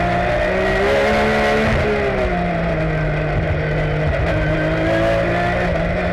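Porsche race car's flat-six engine at full load, heard from inside the cockpit, its pitch climbing and dropping repeatedly as the car accelerates and slows for corners.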